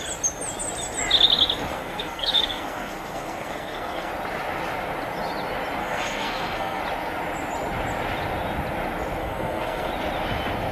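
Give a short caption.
Class 47 diesel locomotive approaching at the head of a passenger train, its engine and wheels on the rails growing steadily louder as it nears.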